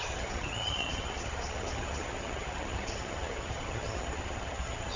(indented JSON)
{
  "title": "Jalan Similajau National Park, Bintulu, Sarawak, Maleisië - songbird and sea in Similajau NP",
  "date": "2007-12-29 18:21:00",
  "description": "small black and white birds with relatively big voices at the sseaqside inb Similajau National Park. We called them magpie finch, because that's what they look like to an European swampdweller. Similajau is a quiet amazing place ideal to relax.",
  "latitude": "3.35",
  "longitude": "113.16",
  "altitude": "10",
  "timezone": "Asia/Kuching"
}